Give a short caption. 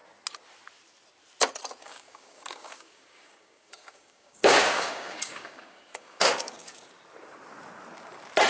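Five shotgun shots from other guns on the range, each ending in a ringing tail, with sharp lighter clicks between them from a side-by-side shotgun's action being opened and reloaded.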